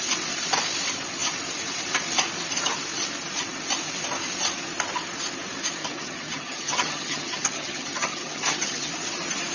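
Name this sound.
frying food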